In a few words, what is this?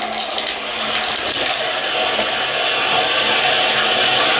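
bathtub faucet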